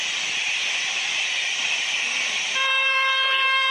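Steady rushing noise of a passing passenger train, then near the end a locomotive horn starts one long steady blast.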